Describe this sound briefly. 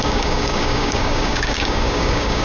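Scattered sharp clicks and light knocks from handling a MacBook Air and plugging a USB cable into it, about half a dozen at irregular times, over a steady low hum.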